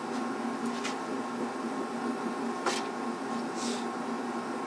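Steady low machine hum with a couple of short clicks, one about a second in and a sharper one about three seconds in.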